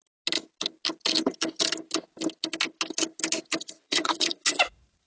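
Small, sharp, rapid clicking, about five clicks a second for some four seconds and then stopping, as a precision screwdriver turns out a bottom-panel screw of a ThinkPad X270 laptop. A brief scrape comes just before the clicking.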